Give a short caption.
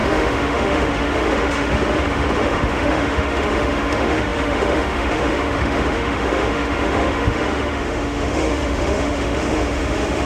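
Heavy harvest-machinery engine running with a deep rumble.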